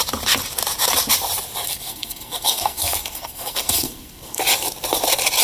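Scissors cutting a thin strip of cardboard, and the cardboard being handled. It comes as a quiet scattering of short crunches, snips and rustles.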